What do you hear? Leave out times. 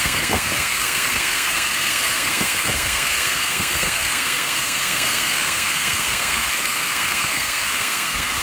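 Storm wind gusting against the microphone with uneven low buffeting for the first part.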